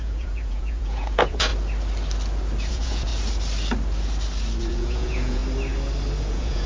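Cloth rubbing homemade beeswax and mineral oil block oil into an end-grain wooden board, over a low steady hum. Two sharp clicks come close together about one and a half seconds in, the loudest sounds, with a fainter click near four seconds.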